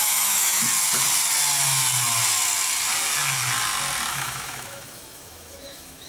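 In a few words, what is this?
metal cutting tool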